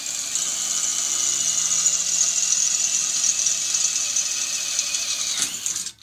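DeWalt brushless cordless drill running under load, boring into 1/8-inch stainless steel plate, its steady whine slowly dropping in pitch. It stops about five and a half seconds in, followed by a brief loud noise.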